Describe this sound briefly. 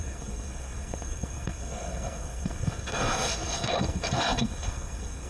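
Paper rustling and a clear plastic ruler being shifted and set down on a sheet of paper, with a few light taps and clicks.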